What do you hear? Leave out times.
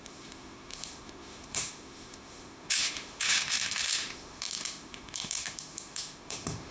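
Small plastic building bricks being sifted from a loose pile and snapped together on a baseplate: irregular light clicks, clatters and short scrapes.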